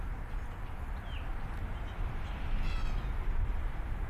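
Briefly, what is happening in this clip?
Dark-eyed juncos calling.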